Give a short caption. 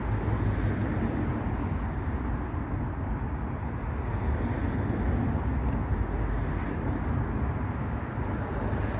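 Steady hum of road traffic with a low rumble underneath, with no single vehicle standing out.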